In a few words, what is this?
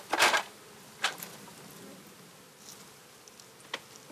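beehive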